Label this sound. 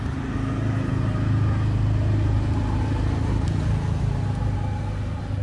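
road traffic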